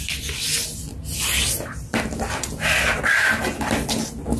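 Sheet of origami paper rustling and rubbing as hands fold it and press the creases flat, in uneven swells with a few sharp clicks.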